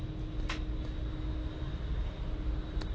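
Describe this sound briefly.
Interior of an Avanti West Coast Class 390 Pendolino electric train running on its approach into the terminus: a steady low rumble with a steady hum, and a few sharp clicks.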